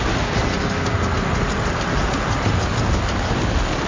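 Heavy tropical rainstorm: a steady downpour with wind rumbling, starting abruptly.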